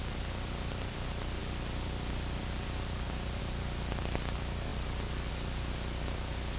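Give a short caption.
Steady hiss with a low hum underneath, unchanging throughout: recording noise with no other sound.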